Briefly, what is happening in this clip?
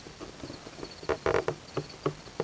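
Insects chirping in a steady, high, pulsing trill, with scattered soft knocks and rustles on top.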